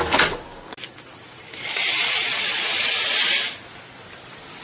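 Clicks and knocks of a metal door lever handle and latch, then, about two seconds in, a steady hiss of nearly two seconds that stops abruptly: a curtain being drawn open along its rail.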